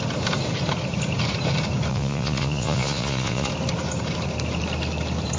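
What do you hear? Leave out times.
Whitetail deer eating feed from a trough feeder: many small irregular crunches, clicks and scrapes as their muzzles rummage and chew in the pan, over a steady low hum.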